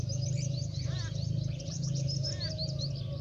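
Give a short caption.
Small birds chirping and twittering, many short high calls in quick succession, over a steady low hum.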